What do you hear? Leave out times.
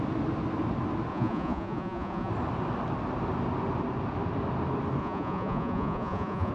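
Rubber-tyred Santiago Metro Line 5 train pulling out of the station. Its traction motor whine rises slowly in pitch as it accelerates, over a steady rumble of running noise.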